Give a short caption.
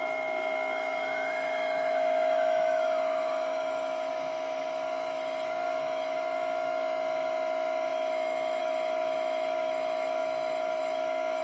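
Hydraulic pump of an RC Volvo EC480D model excavator whining steadily while the grapple lifts and swings a stone block; it is the older pump, not the newer silent one, so the machine is not silent at all.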